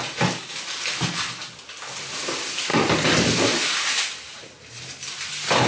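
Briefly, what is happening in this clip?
Rummaging through a bathroom vanity cabinet: plastic bottles and containers knocking and clattering against each other, with rustling, in uneven bursts.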